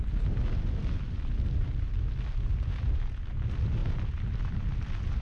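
Strong gusting wind buffeting the camera microphone: a loud, constantly fluttering low rumble with a rough rushing hiss above it.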